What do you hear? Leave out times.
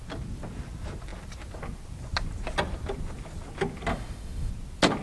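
PVC downspout pipe being dry-fitted by hand, knocking and scraping against its elbow and fittings. Scattered light knocks.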